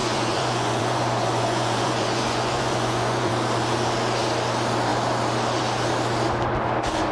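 Spray-finishing equipment running: a steady motor hum under an even hiss of air. The hiss thins out briefly near the end.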